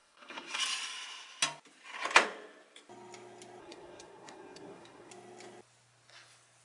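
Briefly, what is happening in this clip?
Wire air-fryer basket handled and slid into an air fryer, with a scraping rustle, a knock and a sharp click.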